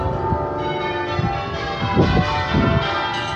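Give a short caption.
Church bells ringing a peal from the spire, one strike quickly following another so their ringing tones overlap.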